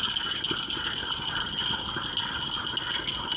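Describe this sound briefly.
A steady high-pitched insect drone.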